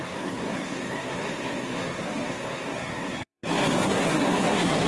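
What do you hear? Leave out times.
Swollen mountain river rushing over stones: a steady rush of water.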